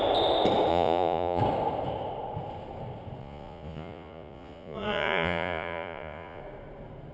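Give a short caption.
Racquetball play: sharp cracks of the ball striking racquet, walls and floor, echoing in the enclosed court.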